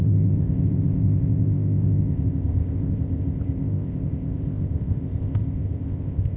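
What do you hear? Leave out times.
Airbus A350-900 cabin noise while taxiing: a steady low rumble from its Rolls-Royce Trent XWB engines at taxi power and the aircraft rolling along the taxiway, with a faint steady tone and occasional light clicks.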